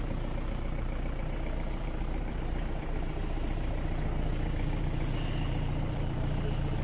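Iseki 325 farm tractor's 32-horsepower diesel engine running steadily.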